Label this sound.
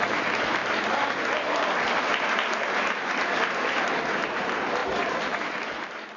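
applause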